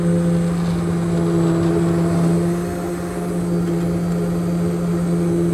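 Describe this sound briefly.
Bosch hand-held immersion blender running steadily, pureeing boiled vegetables and chicken in a steel pot.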